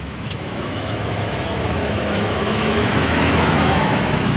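A motor vehicle's engine approaching, growing steadily louder as it comes near.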